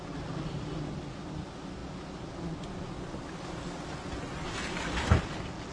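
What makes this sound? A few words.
honeybees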